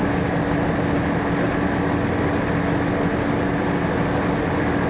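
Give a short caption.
Volvo B7TL double-decker bus heard from inside the lower deck while under way: a steady drone of its seven-litre six-cylinder diesel and loud cooling fan, with a strong constant hum over the noise of the running gear.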